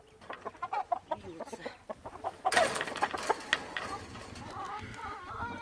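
Chickens clucking, with a loud scuffling flurry about two and a half seconds in as a Shamo cockerel is caught up and held, then short pitched clucks near the end.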